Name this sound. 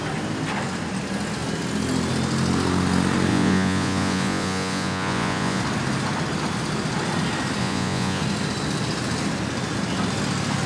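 excavator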